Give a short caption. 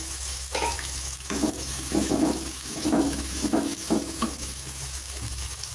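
Freshly added chopped onions sizzling in hot oil in a metal kadai, with a wooden spatula stirring and scraping them against the pan in a run of repeated strokes.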